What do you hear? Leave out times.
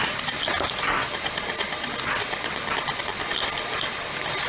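Quick, short strokes of a drawing tool on paper, heard as light scratchy ticks.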